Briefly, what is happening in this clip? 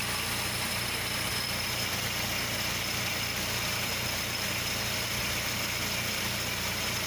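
Volkswagen Santana's AP four-cylinder engine idling steadily, heard from close by in the engine bay.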